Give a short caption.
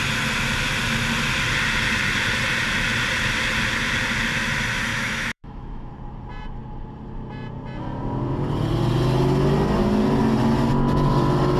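Subaru WRX and Ford Mustang 5.0 V8 racing side by side at full throttle, with engine sound building and climbing in pitch through the gears over steady wind and tyre noise.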